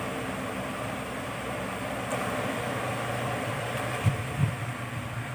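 Steady background hum and hiss, with two short, soft low thumps near the end.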